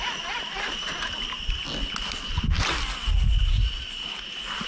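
Steady high-pitched insect drone, with a few sharp clicks and low knocks and rumbles about two to three seconds in.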